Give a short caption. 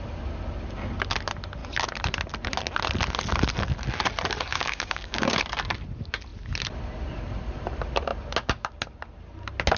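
A car tyre rolls slowly over plastic toys and other objects and crushes them.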